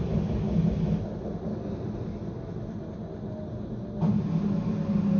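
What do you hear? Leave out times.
A loud, steady mechanical rumble with a low drone and faint sliding whines, like a passing train or heavy vehicle.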